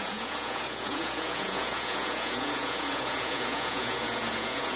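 Electric welding arc burning on sheet metal, a steady unbroken hiss.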